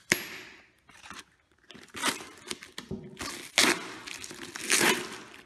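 Brown plastic packing tape being cut with a knife and peeled off a cardboard box: a sharp snap, then several rasping rips of tape pulling away from the cardboard, the loudest near the end, with cardboard rustling under the hands.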